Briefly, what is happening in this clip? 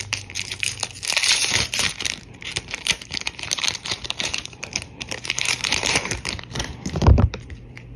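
Foil trading-card booster pack wrapper crinkling and tearing as it is handled and opened.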